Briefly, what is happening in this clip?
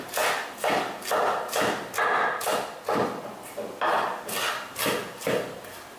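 Kitchen knife chopping garlic cloves on a wooden cutting board.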